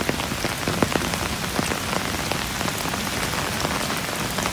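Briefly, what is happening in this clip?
Steady rain falling on wet ground and puddles.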